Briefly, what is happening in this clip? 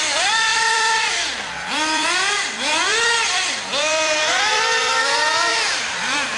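Small nitro glow engines of HPI MT2 RC monster trucks running at high revs, the pitch rising and falling again and again as the trucks speed up and slow down.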